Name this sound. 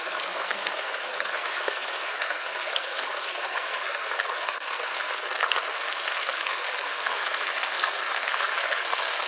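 stream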